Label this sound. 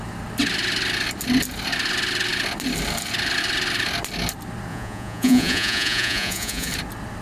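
welder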